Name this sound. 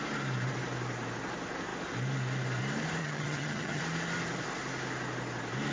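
car engine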